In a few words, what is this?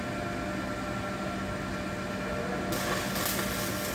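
welding arc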